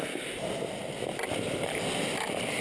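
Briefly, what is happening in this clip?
Ice skate blades scraping and carving on the rink ice, with sharp clacks from hockey sticks and puck several times.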